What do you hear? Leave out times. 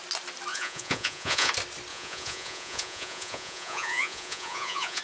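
Hands folding fresh pumpkin leaves into a parcel on a stone slab.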